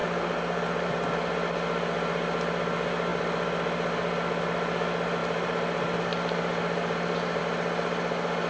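Steady machine hum, as from a film projector running, with a few fixed low tones over a hiss and no change in level.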